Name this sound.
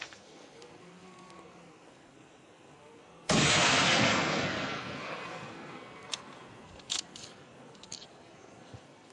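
rifle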